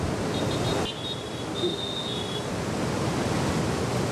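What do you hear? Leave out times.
Road traffic running steadily, with short vehicle horn toots several times.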